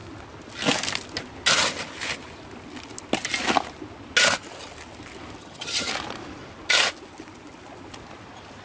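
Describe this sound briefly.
Water splashing and pouring in short, irregular bursts, a couple dozen over half a minute, above a steady low hiss.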